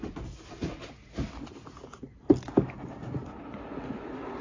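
Cardboard packaging being handled: scattered soft knocks and rustles, then two sharp knocks a little under two and a half seconds in as the boxed tablet is set on the desk. After that comes a steady sliding rustle of cardboard as the lid of the tight-fitting retail box is worked off.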